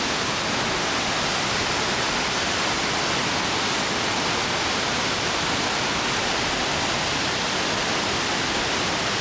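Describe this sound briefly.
Waterfall pouring down a steep rock face: a loud, steady rush of falling water splashing onto the rocks.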